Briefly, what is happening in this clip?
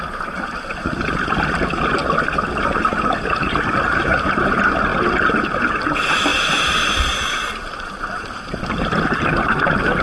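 Underwater ambience heard through a diving camera's housing: a steady muffled hiss.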